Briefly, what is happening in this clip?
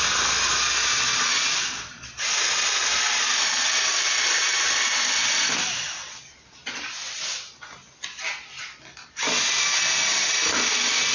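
Small PROTECO 3.6 V Li-ion cordless screwdriver with a rotary paper-cutter head.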